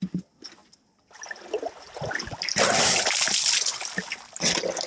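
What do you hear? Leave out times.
Water splashing and sloshing close to the microphone as African elephants wade and drink around it, in loud bursts with short knocks and clicks between.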